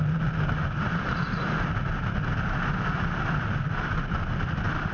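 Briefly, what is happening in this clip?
Freefall wind rushing past a skydiver's helmet camera microphone: a loud, steady roar with a constant whistle above it.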